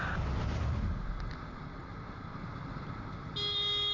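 Road and engine rumble from a moving vehicle, then about three and a half seconds in a vehicle horn sounds one long steady honk as a car cuts across the lane.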